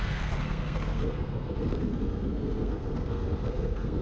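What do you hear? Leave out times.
Wind rushing over the camera microphone on a moving road bike, a steady loud deep rush, with the bike's tyres rolling on asphalt.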